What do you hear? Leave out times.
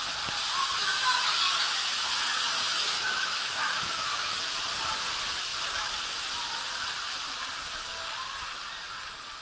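Steady rush of water pouring down in a curtain from an overhead structure into a pool.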